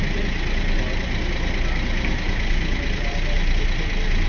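Mercedes-Benz O 405 N city bus's rear-mounted engine idling steadily while the bus stands still, with a steady high whine over the low engine note.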